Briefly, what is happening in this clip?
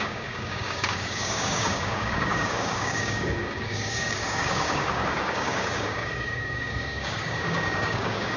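Automatic powder tray filling and sealing machine (SP-3503B) running, its plastic slat conveyor carrying sealed foil trays with a steady low rumble and a faint high whine.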